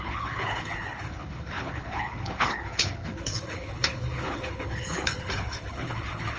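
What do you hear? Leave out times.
Metal fork clinking and scraping against a bowl of noodles.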